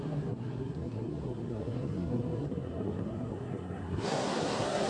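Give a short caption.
Motorcycle engine running during a ride, under wind rushing over the microphone.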